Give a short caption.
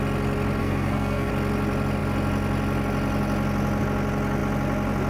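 ACE ACT 60 tracked combine harvester's diesel engine running steadily as the machine drives slowly.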